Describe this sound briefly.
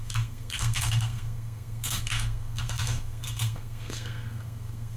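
Computer keyboard typing.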